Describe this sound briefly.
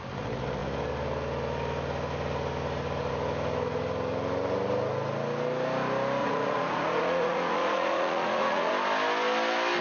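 Exhaust of a Subaru Impreza WRX's warmed-up 2.0-litre turbocharged flat-four, free-revved while parked. A quick rev up and down comes first.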